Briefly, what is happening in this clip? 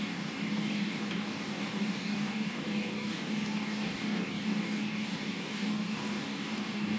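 Cabin noise inside a Boeing 777-300ER taxiing with its GE90 engines at idle. It is a steady low hum with a faint, steady high whine above it.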